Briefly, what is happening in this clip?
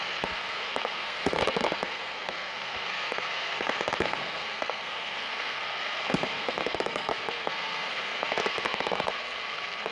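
Aerial fireworks crackling.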